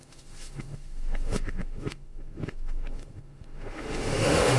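A few knocks and clicks as a plastic blender lid is handled and fitted onto the jar, then about four seconds in the countertop blender's motor starts and runs loud and steady, churning the water in the jar.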